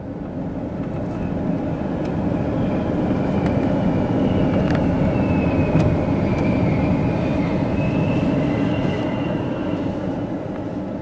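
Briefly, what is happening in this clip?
Military aircraft passing low overhead.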